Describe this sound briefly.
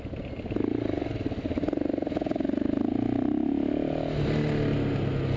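KTM 690 SMC R supermoto's single-cylinder engine under way, revving up and easing off several times as the bike accelerates and backs off, with the pitch climbing in long rises late on.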